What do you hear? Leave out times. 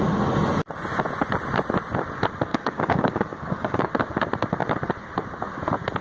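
Car engine and road noise, heard from inside a moving car.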